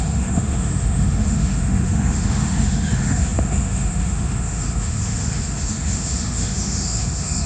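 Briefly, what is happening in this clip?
Outdoor evening ambience: a steady low rumble under dense, rapid high-pitched chirping.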